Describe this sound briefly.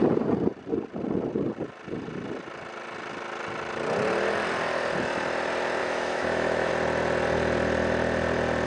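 Small portable inverter generator being pull-started.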